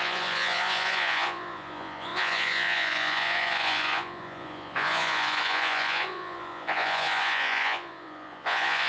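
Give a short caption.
Electric hand planer running, its motor whining steadily.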